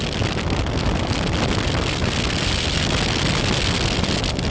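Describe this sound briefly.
BMW F800GS adventure motorcycle underway, heard as steady wind rushing over the microphone with the engine and road noise underneath.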